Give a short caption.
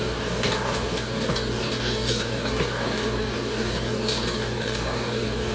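Steady low hum, with a few faint, scattered light clicks.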